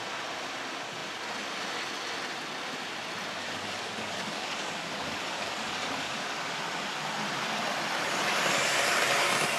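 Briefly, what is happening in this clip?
Model trains running on a layout.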